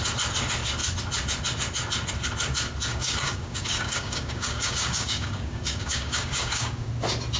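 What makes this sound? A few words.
ratchet wrench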